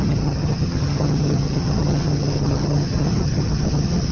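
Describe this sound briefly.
Wind buffeting the microphone over the steady running of a Suzuki Gixxer 155's single-cylinder engine, riding along a loose dirt road.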